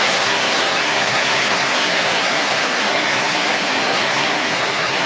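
Heavy rain on a corrugated metal shelter roof: a loud, steady, even hiss with no breaks.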